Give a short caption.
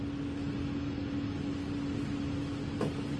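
Steady hum of commercial kitchen fans, the exhaust hood and conveyor pizza oven blowers.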